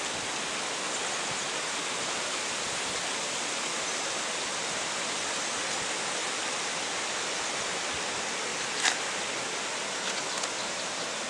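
A steady, even hiss of outdoor noise, with one faint click about nine seconds in.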